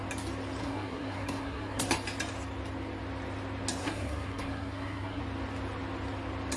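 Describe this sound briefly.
Slotted steel spatula clinking against a stainless steel pan while stirring shankarpali frying in ghee, about six sharp clinks over the steady sizzle of the frying.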